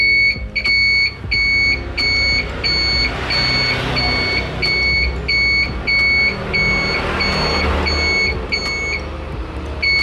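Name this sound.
turn signal flasher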